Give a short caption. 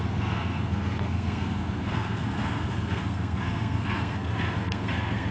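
Union Pacific work train of flatcars rolling slowly past, with a steady low engine drone.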